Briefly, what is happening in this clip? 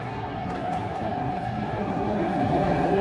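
MÁV class 628 (Soviet-built M62) locomotive's two-stroke V12 diesel running, growing steadily louder as it approaches.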